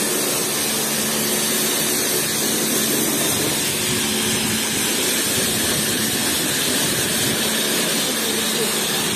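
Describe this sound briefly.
Self-service car wash high-pressure wand spraying a car's body, a loud, steady hiss of spray with a steady low hum beneath it.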